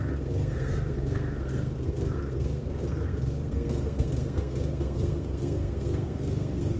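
Gasoline walk-behind lawn mower engine running steadily while cutting grass.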